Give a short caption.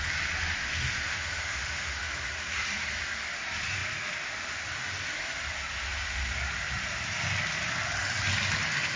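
LEGO 12V train motor carriages whirring steadily as they push a motorless train along plastic 12V track, the wheels running on the rails with an occasional click.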